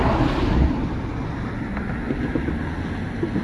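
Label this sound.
train whistle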